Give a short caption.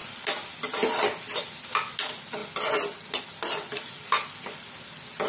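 A steel spoon stirring prawns and chopped onions in a non-stick kadhai, scraping the pan in irregular strokes over a light sizzle of frying.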